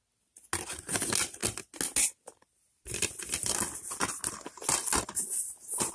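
Plastic DVD keepcase being handled: a run of sharp clicks and crackles as the disc is pressed onto the case's centre hub, then rustling and scraping of the case with two loud snaps later on.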